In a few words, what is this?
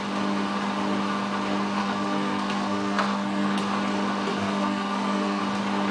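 washing machine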